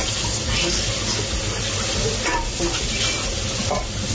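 Kitchen tap running steadily into a sink while hands are washed, with a few sharp clicks about halfway through and near the end.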